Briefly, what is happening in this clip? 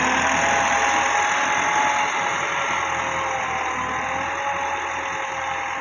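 Massey Ferguson 385 tractor's diesel engine running steadily under load as it pulls a tillage implement through ploughed soil, gradually getting fainter as it moves away.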